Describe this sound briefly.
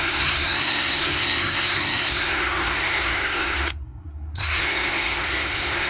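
A power tool spinning at the cylinder heads of a 5.3 L V8, cleaning them. It runs in three long stretches, spinning up quickly each time.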